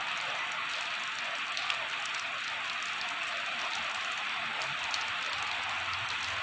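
Steady rain falling on a wet asphalt road and roadside foliage: an even hiss with scattered faint drop ticks.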